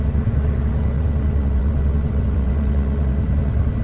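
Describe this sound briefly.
A ferry's diesel engines running steadily at the quay before departure, a deep even hum.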